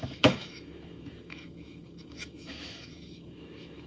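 Trading cards from a 2021 Prestige football pack handled in a stack: a sharp card snap about half a second in, then faint sliding and rustling as the cards are shuffled through.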